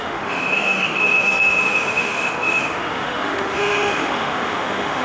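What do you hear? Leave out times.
Steady road traffic noise with vehicle horns tooting now and then, short high-pitched honks.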